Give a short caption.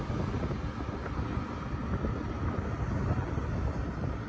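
New Holland CR10.90 combine's 15.9-litre diesel engine running under load while harvesting wheat, a steady drone mixed with the noise of its threshing machinery.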